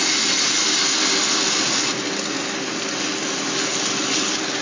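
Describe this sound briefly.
Oat batter sizzling in hot olive oil in a non-stick frying pan.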